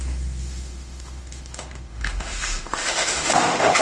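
Plastic protective film on a diamond painting canvas crinkling as it is peeled back and the sheet is lifted. The crinkling starts about two seconds in and is loudest near the end.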